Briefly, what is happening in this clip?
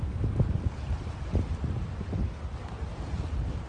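Wind buffeting the microphone beside a choppy lake, with waves lapping. A few short knocks and thumps break through.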